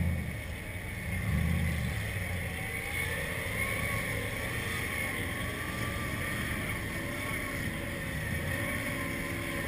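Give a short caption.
Off-road 4x4's engine running and revving as it climbs a steep dirt hill.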